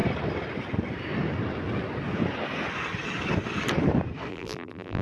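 Wind buffeting the microphone on a moving scooter: a gusty low rumble, with a few brief clicks in the second half.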